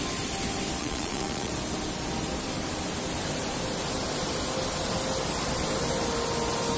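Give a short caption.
Water of a small hill stream pouring down a cascade: a steady rushing sound.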